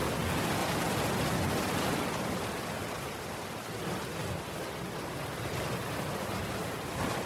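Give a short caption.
Ocean surf.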